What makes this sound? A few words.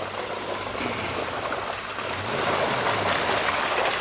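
off-road vehicle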